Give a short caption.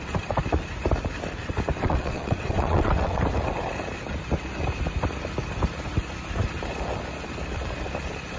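Hero Splendor motorcycle's single-cylinder four-stroke engine running at a steady cruise, heard from the rider's seat with wind rushing over the microphone.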